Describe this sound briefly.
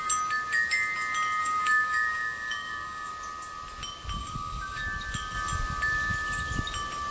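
Metal tubular wind chime ringing, its tubes struck irregularly so that several clear tones ring on and overlap.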